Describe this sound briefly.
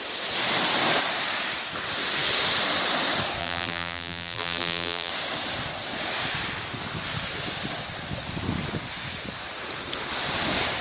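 Choppy sea with small waves splashing, mixed with wind gusting on the microphone.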